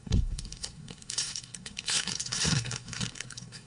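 Trading cards being handled and flipped through by hand, with papery rustling and crinkling in short bursts. A single sharp tap about a third of a second in.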